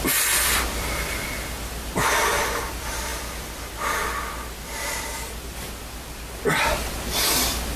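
A man's heavy, forceful breathing from exertion during a workout: about six sharp, hissy breaths in and out, the loudest right at the start.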